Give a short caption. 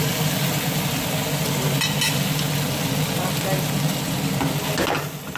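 Shell-on shrimps sizzling as they fry in butter in a metal pan, with scattered clicks and scrapes as they are stirred.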